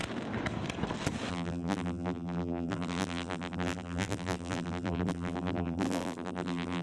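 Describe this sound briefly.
Aerial firework shells going off in a dense barrage.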